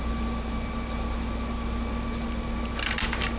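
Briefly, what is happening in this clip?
Computer keyboard typing in short bursts.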